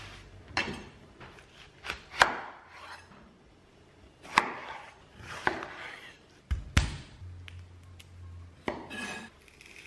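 Kitchen knife cutting on a wooden cutting board: about eight separate knocks and chops with uneven pauses, as watermelon and garlic cloves are cut.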